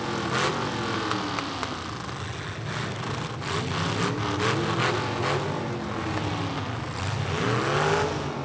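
Several demolition-derby pickup trucks' engines revving up and down, with repeated sharp knocks and bangs of metal among them. A strong rev rises and falls near the end.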